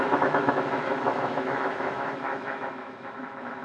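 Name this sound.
trumpet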